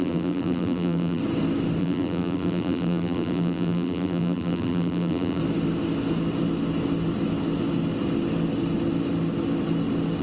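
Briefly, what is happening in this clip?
Boeing 767-300's turbofan engines during the climb after takeoff, heard inside the passenger cabin: a steady drone with a few held low tones over an even rushing hiss.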